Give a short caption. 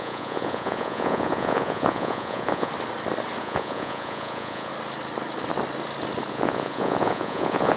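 Motorcycle running at low speed on a rough dirt track.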